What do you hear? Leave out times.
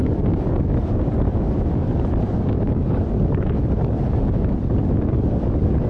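Steady road and wind noise from a car driving along, with wind buffeting the microphone.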